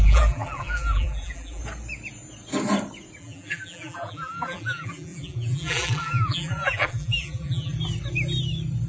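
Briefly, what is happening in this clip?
Flock of domestic chickens, hens and roosters, clucking and calling as they feed.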